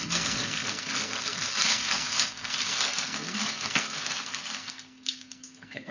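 Plastic bag crinkling and rustling as brittle dried tofu skin is handled inside it. About four and a half seconds in, this gives way to a few sharp snaps and clicks as the pieces are broken into a stainless steel bowl.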